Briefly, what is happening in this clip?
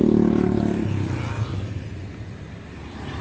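Street traffic.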